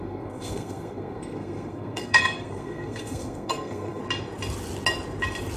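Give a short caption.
A metal spoon scraping and clinking against a glass bowl as roasted whole spices are tipped into a mixer grinder jar.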